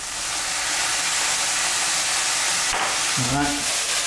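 Soy sauce sizzling as it is poured into a hot frying pan of stir-fry vegetables: a steady hiss that swells over the first second, with a single knock about three seconds in.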